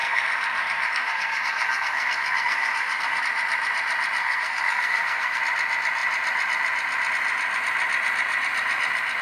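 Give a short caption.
HO scale model train running slowly along the layout track.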